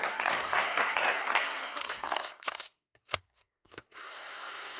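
A small group applauding for about three seconds, the claps dense and fast, then a couple of knocks. For the last second or so, a steady hiss with a faint hum that stops suddenly.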